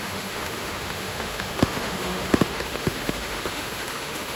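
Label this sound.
rain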